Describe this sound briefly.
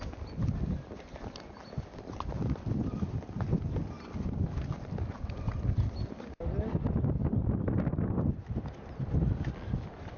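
Horse hooves clip-clopping as a horse is ridden along a trail, heard from the saddle as a run of irregular knocks.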